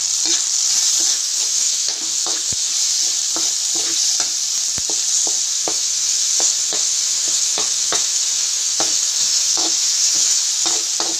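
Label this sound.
frying food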